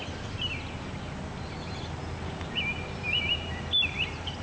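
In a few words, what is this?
bird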